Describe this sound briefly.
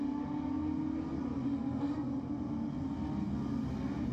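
Dirt-track speedway race cars racing, their engines running hard without a break, the engine note rising and falling as they work around the oval.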